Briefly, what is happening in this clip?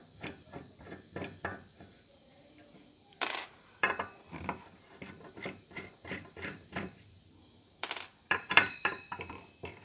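Screwdriver working small screws out of an aluminium amplifier heatsink: irregular metallic clicks, scrapes and taps, with a few louder knocks as screws and parts are set down on the workbench. A faint steady high whine runs underneath.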